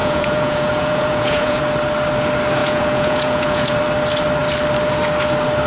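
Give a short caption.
A knife whittling a wooden carving: scattered short, sharp cuts and scrapes through the wood at irregular intervals, over a steady background hum with a clear held tone.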